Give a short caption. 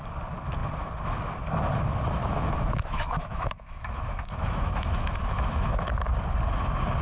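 Gale-force wind buffeting the microphone in a heavy, continuous rumble, with a few sharp knocks from gear on deck.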